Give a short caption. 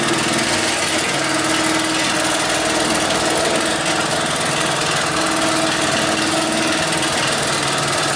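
Hightex MLK600 automatic programmable bar-tacking sewing machine running its sewing cycle, stitching the webbing of two ratchet straps.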